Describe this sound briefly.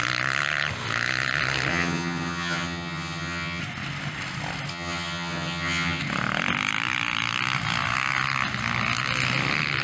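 Motocross dirt bikes racing, engines revving up and dropping back as the riders accelerate and ease off. The engine note swells and fades several times as bikes pass.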